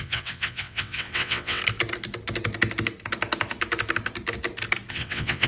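Fast, continuous typing on a HyperX Alloy Origins 60 mechanical keyboard with HyperX Red linear switches, many keystrokes a second.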